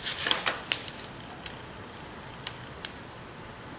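Paper sticker sheets and stickers handled by hand: a quick flurry of crackles and small clicks in the first second, then a few light ticks.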